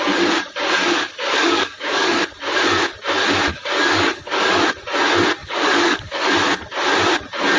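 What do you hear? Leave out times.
A servo-driven zipper slider bag making machine running at high speed.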